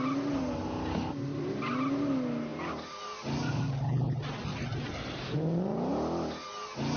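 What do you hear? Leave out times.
Car engines revving and tyres squealing in a car chase.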